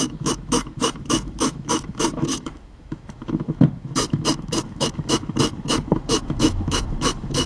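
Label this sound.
ratchet wrench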